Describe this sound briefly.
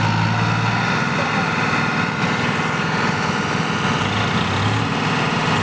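Diesel tractor engines running under load as one tractor strains on a tow chain to pull another out of deep mud.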